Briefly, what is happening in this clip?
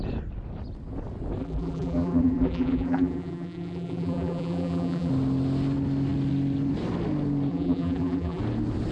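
Sea-Doo RXT-X 300 personal watercraft's supercharged Rotax three-cylinder engine under way.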